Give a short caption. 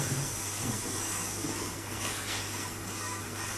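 Room tone in a lecture room: a steady low hum.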